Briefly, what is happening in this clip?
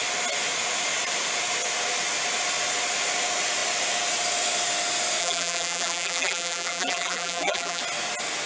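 Hardinge GX-1000 CNC vertical machining centre standing powered up but not cutting: a steady fan-like hiss with one constant mid-pitched hum.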